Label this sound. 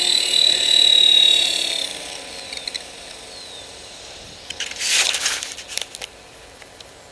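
RC helicopter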